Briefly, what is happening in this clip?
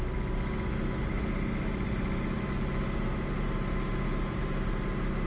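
Fiat 80-90 DT tractor's diesel engine running steadily under way on the road, heard from inside the cab.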